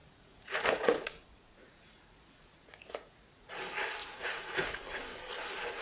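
Icing sugar tipped into a stainless steel mixing bowl about half a second in, then a hand wire whisk stirring the dry mix for about three seconds, its wires scraping and clicking against the steel.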